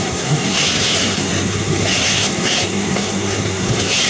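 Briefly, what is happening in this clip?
Industrial sewing machine stitching fabric in several short runs.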